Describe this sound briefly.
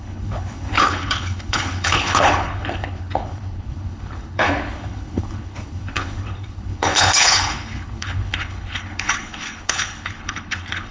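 Adjustable steel wrench working the front axle nuts of a scooter wheel: scattered metal clinks and knocks, with a few longer rattling stretches as the wrench and parts are handled. A steady low hum runs underneath.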